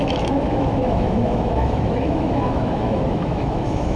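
Steady wind rumble on a GoPro's microphone during a rappel down a high building face, with a few light clicks in the first half second.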